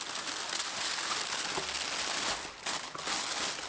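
Tissue paper crinkling and rustling steadily as it is pulled open and lifted out of a cardboard box, easing off briefly about three seconds in.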